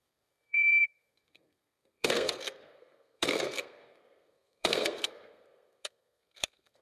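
A shot timer beeps once, then a shotgun fires three shots about a second and a half apart, each with a short echoing tail, followed by a few lighter clicks.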